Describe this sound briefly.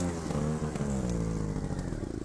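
Trials motorcycle engine being blipped and revved up and down in repeated bursts, with quieter running in between.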